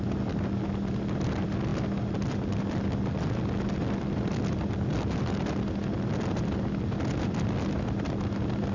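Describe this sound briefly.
2013 Yamaha R1's crossplane inline-four engine, its exhaust fitted with an A & R Motorsports baffle kit, running at a steady cruise of about 70 mph with a constant drone. Heavy wind rush on the microphone runs over it.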